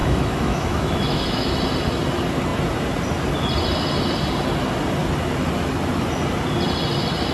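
Steady low rumble of a railway station platform, with a high tone of several pitches sounding for about a second roughly every three seconds, three times.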